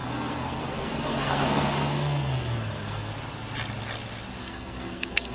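Piston engine and propeller of a Van's RV aerobatic light aircraft flying past overhead. It is loudest about two seconds in, and its pitch then drops as the plane passes. A single sharp click comes near the end.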